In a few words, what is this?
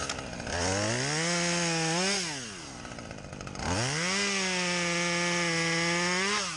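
chainsaw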